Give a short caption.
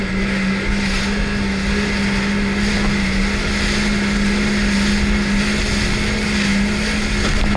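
Jet ski engine running under way.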